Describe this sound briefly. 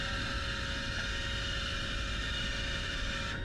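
Cabin noise inside a C-130J cargo hold in flight.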